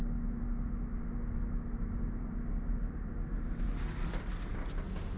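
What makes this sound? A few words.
alarm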